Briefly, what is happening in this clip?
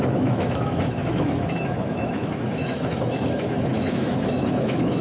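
Small park railroad train rolling along the track, a steady rumble with wheels clicking over rail joints.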